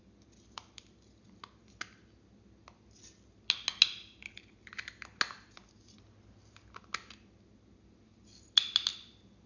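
Hard plastic bear-shaped cases being handled and opened over a glass dish: scattered sharp clicks and taps, with busy clusters of clatter about three and a half seconds in and again near the end.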